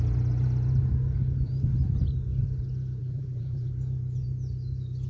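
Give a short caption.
Steady low rumble of wind buffeting the microphone.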